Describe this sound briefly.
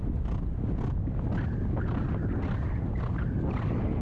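A horse moving at a fast pace over grass, heard from the saddle.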